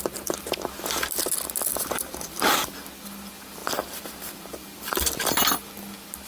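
Handling noise at a soldering bench: scattered small clicks and taps as a carbon-fibre quadcopter frame and its motor wires are held and shifted while a wire is soldered to an ESC pad, with a few louder knocks about one, two and a half and five seconds in.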